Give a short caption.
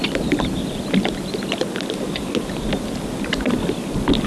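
Small waves lapping and splashing irregularly at a shallow sea shore, a patter of many small, uneven splashes.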